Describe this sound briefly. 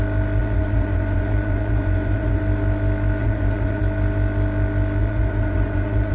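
Steady electrical hum of running aquarium equipment.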